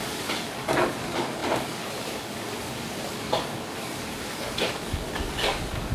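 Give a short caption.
Scissors snipping through a deep-fried mantis shrimp's crisp shell.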